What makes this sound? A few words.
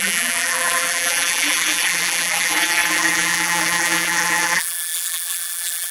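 rotary tool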